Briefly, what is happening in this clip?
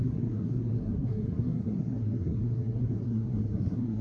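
Steady rumble of airflow and engines heard inside the cabin of an Airbus A330-900neo airliner descending.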